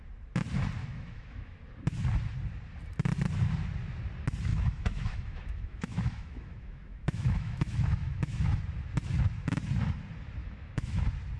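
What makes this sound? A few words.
fireworks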